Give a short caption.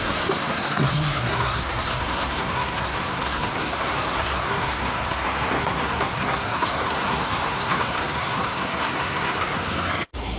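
Small hillside stream trickling steadily, with a few faint ticks.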